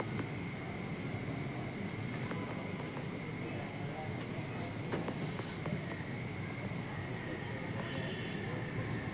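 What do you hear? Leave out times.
Crickets trilling steadily at night, one continuous high-pitched chirring.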